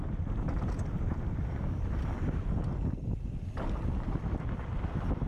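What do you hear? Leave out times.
Wind buffeting the microphone of a camera on a fat bike riding fast down a dirt trail, with the rumble of the wide tyres on the dirt, loud and steady with a few brief lulls.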